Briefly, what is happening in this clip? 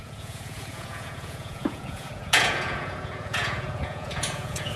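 Metal bar gate rattling and clanking as its latch is worked and it is opened.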